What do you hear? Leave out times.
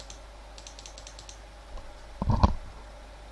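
Computer keyboard typing in short bursts of clicky keystrokes, with a few dull low thumps between them.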